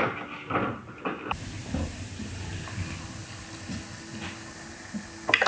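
Steady hiss of pressurised gas and blix spraying out of a Jobo film-developing tank, starting abruptly about one and a half seconds in: the ECN-2 bleach-fix has built up pressure inside the sealed tank.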